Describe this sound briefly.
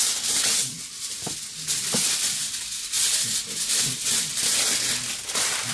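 Aluminium foil crumpled and squeezed by hand, crinkling.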